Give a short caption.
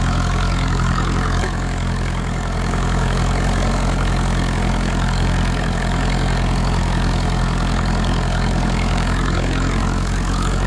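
Ferguson T20 tractor engine running steadily under load while pulling a two-furrow plough.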